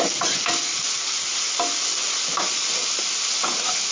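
Diced tomatoes with onion and garlic sizzling in an oiled frying pan, stirred with a wooden spatula that scrapes and knocks against the pan several times.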